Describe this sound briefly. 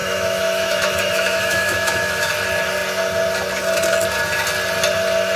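Electric meat grinder's motor running steadily while vegetables are pushed down its feed tube and ground, with a few sharp clicks from the food going through the auger.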